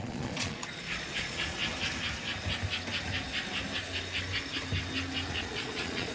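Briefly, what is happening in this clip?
American Flyer S-gauge toy trains running: the locomotive's electric motor whirring and the wheels clattering over the track in a fast, even rhythm. A few sharp clicks sound from the switch controller being thrown.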